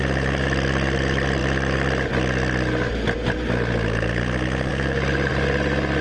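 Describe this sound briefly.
Zetor 7245 tractor's four-cylinder diesel engine running steadily while pulling a field cultivator, heard close to its exhaust stack.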